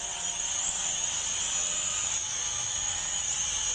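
Small toy quadcopter's motors and propellers running in a steady high-pitched whine as it hovers, with the pitch wavering slightly, after a motor repair.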